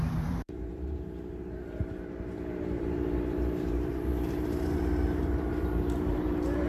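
A motor hum running steadily, changing character at a sudden cut a little under half a second in. A few short rising-and-falling calls sound over it.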